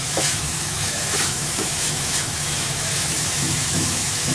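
Grated beetroot sizzling in ghee in a steel pan with a steady hiss, a spatula stirring and scraping through it a few times.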